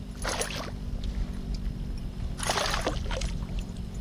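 Water splashing and sloshing around a kayak, with two short splashes about half a second and about three seconds in, over a steady low rumble.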